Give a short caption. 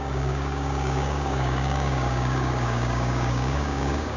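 New Holland 5630 tractor's diesel engine running steadily under load while pulling a 19-tine cultivator through the soil.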